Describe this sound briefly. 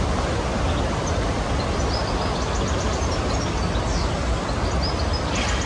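Steady outdoor background noise, with small birds chirping on and off throughout.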